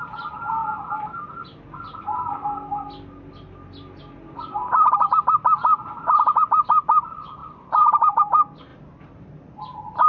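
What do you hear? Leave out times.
Zebra dove (perkutut) cooing: phrases of short, quickly repeated coo notes, some run together into fast trills, with brief gaps between phrases.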